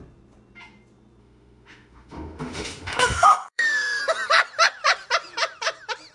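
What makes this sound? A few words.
cat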